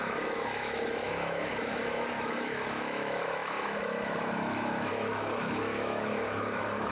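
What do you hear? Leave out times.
Milwaukee M12 Hackzall (2420-20) cordless reciprocating saw with a wood blade.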